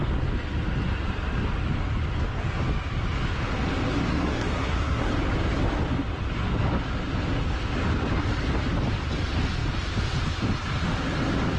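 Motorcycle riding at a steady pace: a steady rush of wind on the microphone with the engine running underneath.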